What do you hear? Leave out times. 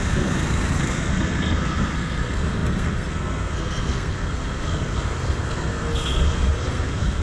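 Steady road traffic noise with a continuous low rumble, heard from a moving bicycle.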